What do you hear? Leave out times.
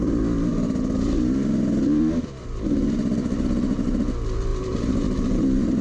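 Dirt bike engine running under throttle, its pitch rising and falling as the rider rolls the throttle on and off, with brief dips in the note several times.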